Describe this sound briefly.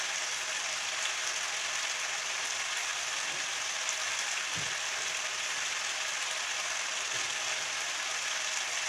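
Chicken curry frying in ghee in an open pan, with a steady crackling sizzle and bubbling as the masala is reduced.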